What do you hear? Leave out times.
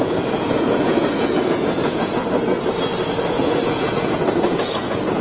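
A Norfolk Southern freight train of open-top coal hopper cars rolling past, a steady rumble with the clickety-clack of wheels over rail joints. Faint high-pitched ringing from the wheels wavers over the top.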